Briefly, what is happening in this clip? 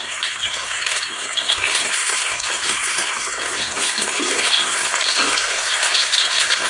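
Masala-coated fish steaks sizzling in oil on a dosa tawa.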